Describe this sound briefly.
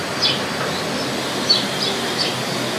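Small birds chirping.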